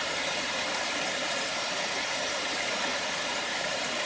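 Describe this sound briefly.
Shallow river running over stones and gravel.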